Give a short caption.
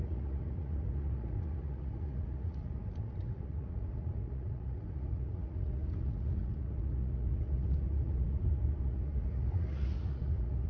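Cabin noise of a VW California camper van driving up a mountain pass road: a steady low rumble of engine and tyres.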